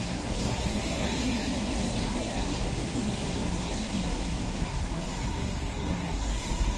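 Car engine and road rumble heard from inside the cabin in slow traffic, with a faint hum that drops in pitch about three seconds in.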